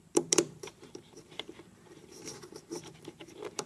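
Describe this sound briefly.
Small plastic clicks and scrapes from fingers working a hinged fuse-holder terminal block, closing it on a newly fitted 5 x 20 mm fuse.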